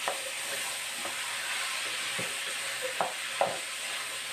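Ground pork sizzling as it fries in bacon fat in an aluminium pot, stirred with a wooden spoon that knocks against the pot a handful of times.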